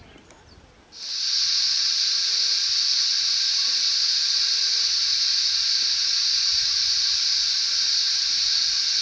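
A steady, high hiss that starts suddenly about half a second in and holds an even level.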